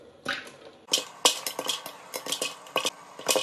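Popcorn kernels popping inside an electric stirring popcorn popper, sharp irregular pops against the clear plastic dome. A single pop about half a second in, then the popping comes thick and fast from about a second in.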